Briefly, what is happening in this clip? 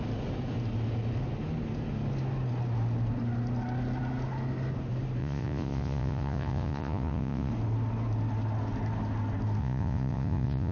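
Porsche 924S's 2.5-litre four-cylinder engine heard from inside the cabin during an autocross run, its revs repeatedly climbing and dropping.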